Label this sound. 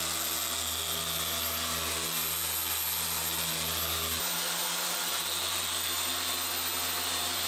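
car polisher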